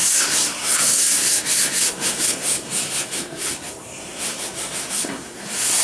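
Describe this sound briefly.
Hands rubbing and pressing a Filon fiberglass sheet onto freshly spray-glued trailer skin to bond it.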